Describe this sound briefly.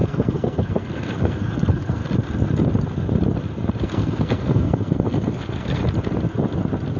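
Small single-cylinder commuter motorcycle riding along a dirt track, its engine running steadily under way. Wind buffets the phone's microphone, giving a rough, rumbling noise.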